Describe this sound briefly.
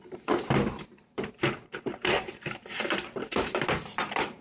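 Plastic Plano tackle box being handled: its cantilever trays swung open and small clear plastic lure boxes lifted out and set down, making a quick run of plastic clicks, clatters and knocks with lures rattling inside.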